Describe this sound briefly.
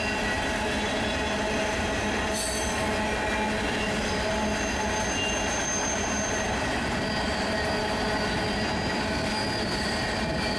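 Freight train of covered grain hopper cars rolling past: a steady loud rumble of steel wheels on rail. Thin high wheel squeals come and go over it.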